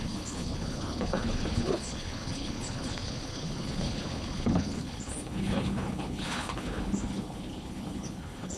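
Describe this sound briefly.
Outdoor field ambience: insects trilling steadily in short repeating pulses, with brief bird chirps and a few faint knocks over a low background rumble.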